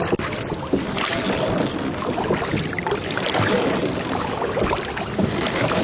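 Water lapping around a small rowboat on the river, with scattered knocks and splashes.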